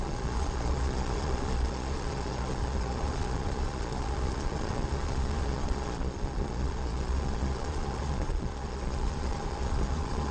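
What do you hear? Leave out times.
Steady road and wind noise from a vehicle driving along a paved highway: a constant low rumble with a faint hum from the drivetrain and no change in speed.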